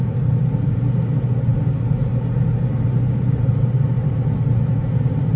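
Steady hum of a hobby spray booth's exhaust fan running.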